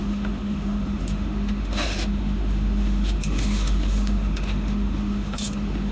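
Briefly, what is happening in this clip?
Fork and spoon scraping and clinking on a stainless steel thali tray as food is scooped up, a few sharp clinks scattered through, over a steady low hum.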